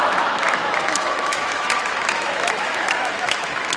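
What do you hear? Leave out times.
A large audience applauding and laughing, the noise swelling at once and slowly thinning, with single claps standing out as it dies down.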